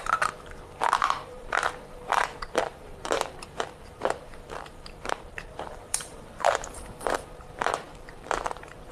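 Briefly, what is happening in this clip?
Slate pencils crunched and bitten between the teeth.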